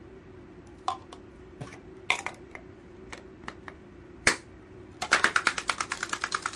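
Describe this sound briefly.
Hard-boiled egg and water being shaken inside a capped plastic egg-peeler cup.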